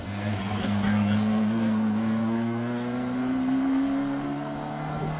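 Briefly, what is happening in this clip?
Rally car engines running hard on a closed stage, heard in two separate passes.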